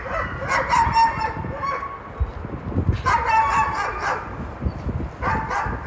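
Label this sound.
wolf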